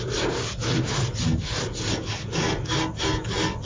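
Cloth scrubbing back and forth on a rusty exhaust tailpipe coated with foaming rust cleaner, in quick even strokes, about four a second.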